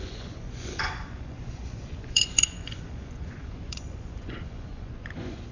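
Two quick, bright clinks of glass about two seconds in, against quiet room tone with a few faint knocks and rustles.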